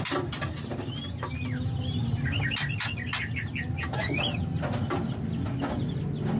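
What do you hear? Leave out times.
White-rumped shama in a breeding aviary: wing flutters and many sharp clicks as it moves about the perches.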